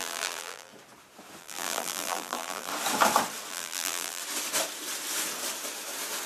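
Plastic wrapping and cardboard packaging rustling and scraping as a wrapped cookware pot is lifted out of a cardboard box. The sound comes in uneven crackles, loudest a little past three seconds.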